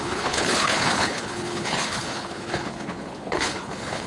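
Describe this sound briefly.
Kubota KX080-4 excavator demolishing a wood-frame house: wood splintering and debris crashing down in several loud, irregular bursts, over the steady hum of the machine's diesel engine.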